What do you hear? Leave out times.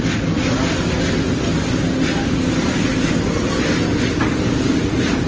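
Black chickpeas rattling and scraping as they are scooped out of a large iron wok with a metal sieve-ladle, over a loud, steady low roar.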